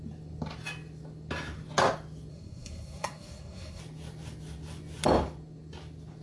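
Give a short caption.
Hands working dough on a floured wooden board.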